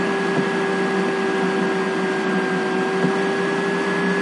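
Steady background noise: an even hiss with a constant hum made of a few steady tones, unchanging throughout.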